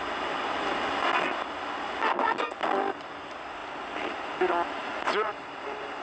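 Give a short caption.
RadioShack 20-125 portable radio hacked to sweep stations nonstop as a ghost box.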